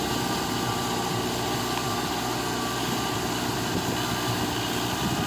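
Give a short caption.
New Holland 7056 four-wheel-drive tractor's diesel engine running steadily under load as it drives a rotavator through wet mud.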